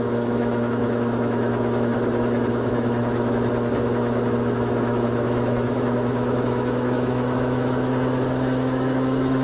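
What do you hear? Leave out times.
Honda Gyro X (TD01) 49 cc two-stroke three-wheel scooter engine idling with a deep, low note. The idle speed creeps up slowly.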